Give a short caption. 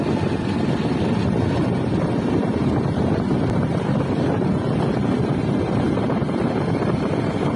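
Steady wind noise buffeting the microphone of a moving vehicle, a dense low rumble that stays even throughout.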